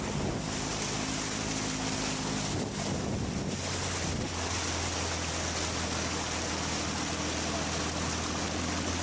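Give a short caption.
A vehicle's engine runs steadily while it ploughs through deep floodwater. A constant rush and splash of water is thrown up by the front wheel.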